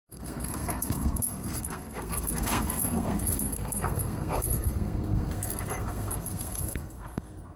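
Two Airedale terriers playing together at close range, with dog vocal sounds and the noise of their romping; two sharp clicks near the end.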